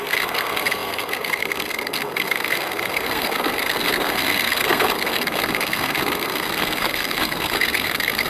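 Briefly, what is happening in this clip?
Steady engine and road noise from a slow-moving motor vehicle, heard from on board.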